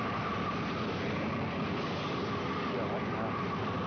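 Boat engines running steadily, with a thin steady whine over a constant rushing noise.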